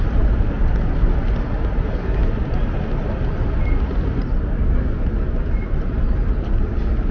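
Steady outdoor street ambience: an even, low rumble of traffic.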